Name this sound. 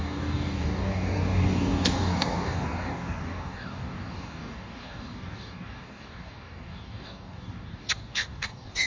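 vehicle, animal call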